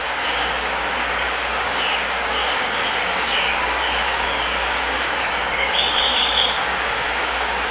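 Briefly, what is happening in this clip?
A small songbird calling.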